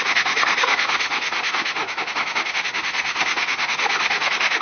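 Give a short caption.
A black rough stone rubbed by hand on wet sandpaper in rapid back-and-forth strokes, grinding a flat face to open the stone and show its pattern.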